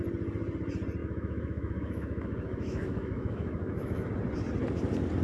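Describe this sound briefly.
Motorcycle engine running as the bike is ridden along a lane.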